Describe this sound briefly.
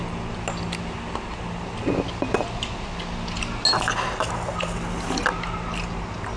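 Metal spoon and dishes clinking on the table during a meal.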